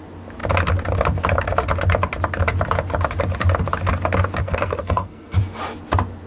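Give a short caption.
Typing on a computer keyboard: rapid runs of key clicks in several bursts.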